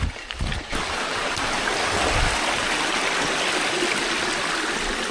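A mountain stream rushing steadily, coming in strongly about a second in, with a few low thumps at the start.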